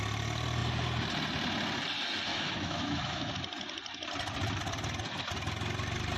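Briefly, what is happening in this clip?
Swaraj tractor's diesel engine running steadily under load as its rear-mounted rotavator churns a flooded paddy field into mud, puddling it for rice transplanting.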